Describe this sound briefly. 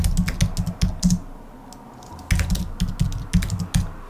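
Typing on a computer keyboard: quick runs of key clicks in three spells with short pauses between, as a keyword phrase is entered.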